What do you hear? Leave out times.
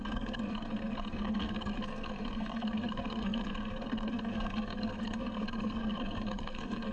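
A 7¼ inch gauge miniature steam locomotive running steadily along the track, heard from on board: an unbroken running noise with a strong low hum.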